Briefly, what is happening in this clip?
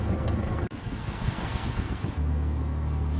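Road traffic with bus engines at a kerbside bus stop.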